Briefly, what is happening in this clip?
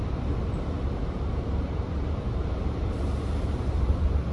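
Volvo B5TL double-decker bus idling at a standstill, heard from inside on the upper deck: a steady low engine rumble.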